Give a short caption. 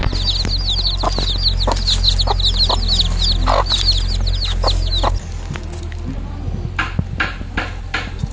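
A hen and her young chicks: the chicks peep rapidly in a continuous high chirping, with a hen clucking now and then.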